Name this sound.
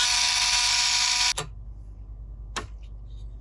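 electric duster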